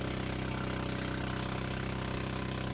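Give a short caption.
Outrigger pump boat's engine running steadily and loud at cruising speed, under way.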